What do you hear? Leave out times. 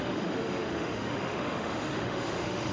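Double-stack intermodal freight train rolling past close by: a loud, steady rumble and rattle of wheels and cars on the rails.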